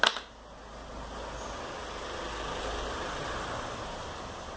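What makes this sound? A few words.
workbench handling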